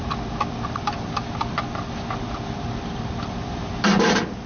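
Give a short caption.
A screwdriver fastens a sheet-metal thermostat bracket to a metal plate by hand, giving scattered small clicks and clinks.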